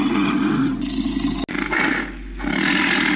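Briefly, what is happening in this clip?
Tiger roaring and growling at close range: a run of loud, long roars broken by short pauses.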